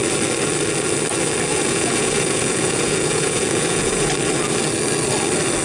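Bunsen burner flame burning with a steady gas hiss.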